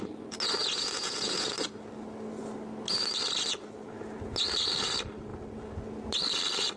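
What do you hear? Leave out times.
Stick (MMA) welding arc from an inverter welder, crackling and hissing in short bursts as tack welds are laid on a wheelbarrow's steel tube frame.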